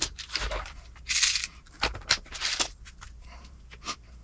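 Small hard plastic kit parts and hand tools being handled and set down on a workbench mat: a string of light clicks and taps, with a short rustle about one and a half seconds in.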